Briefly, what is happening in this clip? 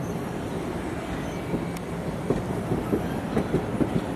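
Passenger train cars rolling past at close range, their wheels clattering rhythmically over the rail joints.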